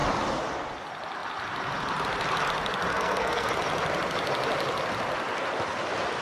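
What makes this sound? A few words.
model train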